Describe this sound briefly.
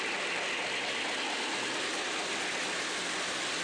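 O-gauge model freight train running past on its three-rail track: a steady noise of the locomotive and boxcars rolling along the rails.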